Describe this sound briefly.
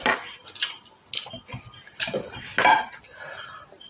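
Metal forks clicking and scraping against ceramic plates as food is eaten, in many short irregular knocks.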